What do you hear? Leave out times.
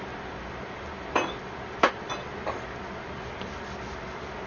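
Food going into a stainless steel pot over a steady background hum.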